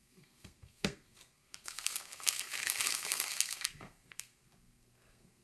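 Crinkly packaging rustled and crumpled by hand for about two seconds, following a sharp knock about a second in, with a thump near the end.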